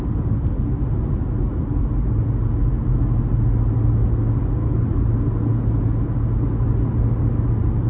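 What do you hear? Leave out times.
A car being driven at steady speed: a constant low rumble of engine and tyre noise.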